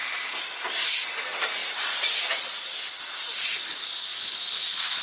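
Class C10 steam locomotive hissing steam as it moves slowly, with louder surges of steam about every second and a quarter.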